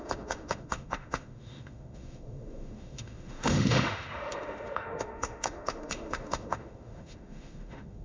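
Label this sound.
rifle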